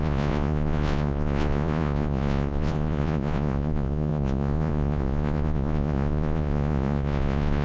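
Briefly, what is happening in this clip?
Loud, steady wind buffeting on an action camera's microphone as it rides on a mountain bike down a rough gravel trail, with rattles and knocks from the bike over the bumps.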